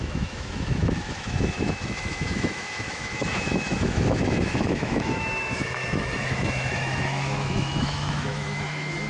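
Engine and propeller of a large radio-controlled model autogyro in flight, a steady whine whose pitch shifts as it flies past.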